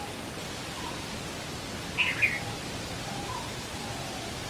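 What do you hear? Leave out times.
Open-air ambience.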